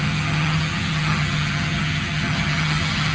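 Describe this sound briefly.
New Holland tractor and a trailed JF forage harvester working under load, chopping grass and blowing it into a trailer running alongside. The sound is a steady engine drone with a constant hiss over it.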